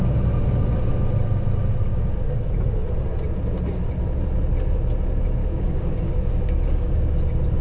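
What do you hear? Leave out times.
Truck's diesel engine heard from inside the cab while driving, a steady low drone with road noise.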